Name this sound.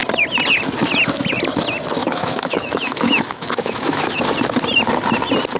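duckling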